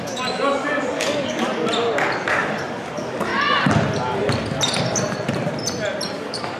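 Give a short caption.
Basketball being dribbled on a hardwood gym floor, with indistinct voices of players and spectators calling out across the gym.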